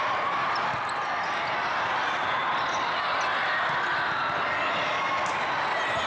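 Steady din of a large, echoing hall full of volleyball games: many voices of players and spectators blending together, with the occasional thud of volleyballs being hit and bouncing on the hard courts.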